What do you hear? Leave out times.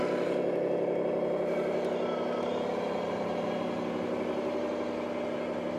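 Scale RC truck's diesel engine sound, running steadily at idle.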